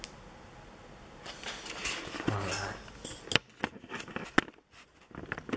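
Handling noise: rustling and rubbing, then several sharp clicks and knocks in the second half as the camera is swung away.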